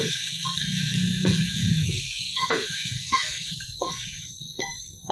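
Fried baby potatoes sliding out of a tilted nonstick pan onto a plate, with scattered soft clicks and scrapes and a sharper knock about five seconds in. A faint steady hiss runs underneath.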